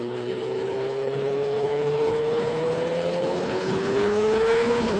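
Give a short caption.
Kawasaki ZX-10R sportbike's inline-four engine accelerating hard.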